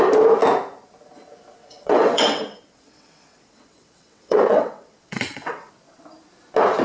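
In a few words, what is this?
bottles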